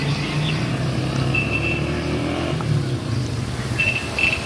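Distant Honda motorcycle engine running, a low steady hum that eases off about four seconds in. A high chirping comes in briefly and repeats near the end.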